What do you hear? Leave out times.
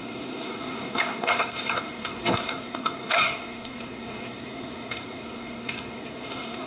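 Screwdriver working the cover screw of a Folger Adam 80 series detention lock, giving scattered small metallic clicks and scrapes against the steel case.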